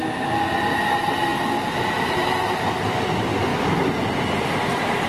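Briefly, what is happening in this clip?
Southeastern Class 395 electric multiple unit pulling away and picking up speed past the platform.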